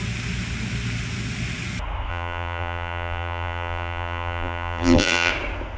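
A driver striking a teed golf ball on a full swing: one sharp, loud hit a little over four and a half seconds in, with a brief swish of the club just before it.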